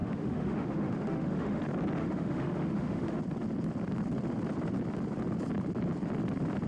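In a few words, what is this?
car wind noise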